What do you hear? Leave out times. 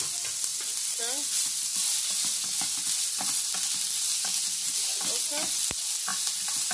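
Diced onions and peppers sizzling in a frying pan, with a steady hiss, while a wooden spatula stirs them, scraping and tapping against the pan in many short clicks.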